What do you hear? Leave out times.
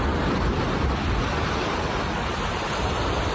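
Steady rushing noise of sea surf and wind, with wind buffeting the phone's microphone.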